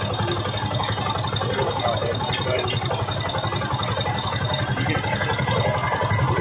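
TVS Victor GX single-cylinder four-stroke motorcycle engine idling steadily, with an even, rapid low pulse.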